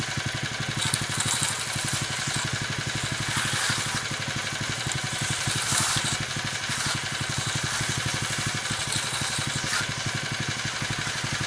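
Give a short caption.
Walk-behind petrol power trowel (helicopter trowel) running steadily while burnishing a concrete slab, with a few light clicks.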